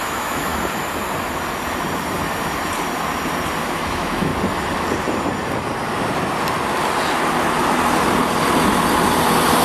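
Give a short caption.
Diesel multiple unit train approaching and running into the platform.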